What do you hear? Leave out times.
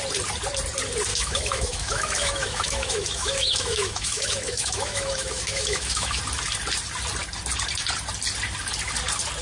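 Water trickling and dripping over the wet boulders of a stone bubbler fountain into its pebble basin, with a steady low hum underneath.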